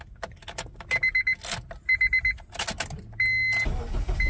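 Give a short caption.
Keys jangling.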